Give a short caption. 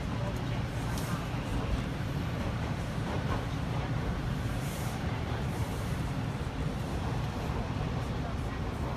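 Steady low rumble of a TTC subway train, heard from inside the crowded car.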